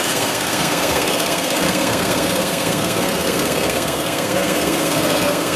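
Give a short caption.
Wire-processing factory machinery running steadily, a loud continuous din.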